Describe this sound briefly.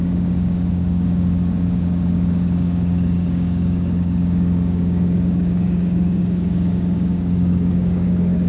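Robinson R22 helicopter's piston engine and rotor running, heard from inside the cockpit as a steady low drone.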